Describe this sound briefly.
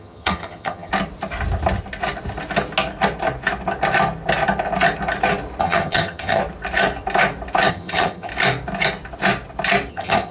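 Screwdriver backing screws out of an attic exhaust fan's sheet-metal housing.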